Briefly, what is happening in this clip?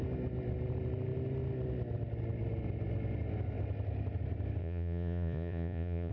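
Ski-Doo snowmobile engine running under way.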